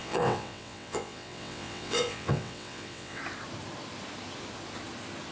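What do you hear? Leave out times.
A spatula knocking and scraping against a cooking pot and a round aluminium pan while sticky pounded glutinous rice is scooped across. The clinks and knocks come at uneven intervals.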